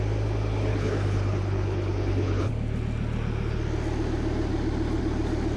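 Off-road 4x4's engine running steadily as it drives, its note shifting about half a second and again about two and a half seconds in.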